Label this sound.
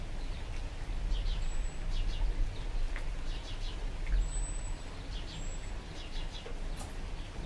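rain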